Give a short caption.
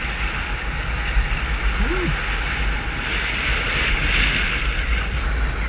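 Airflow of paraglider flight rushing over a GoPro's microphone.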